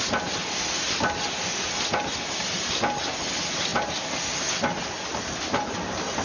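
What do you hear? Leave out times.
Mechanical punch press stamping small metal drawer-lock parts, striking at a quick, regular pace over a loud, steady hiss of workshop machinery.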